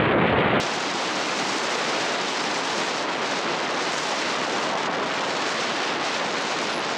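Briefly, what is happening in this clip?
Wind rushing over the microphone of a moving two-wheeler: a steady, noisy rush with no distinct engine note.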